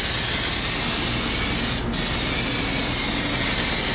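Aerosol can of PlastiDip liquid rubber spraying in a steady hiss. The nozzle is let go for a moment between strokes, giving short gaps about every two seconds.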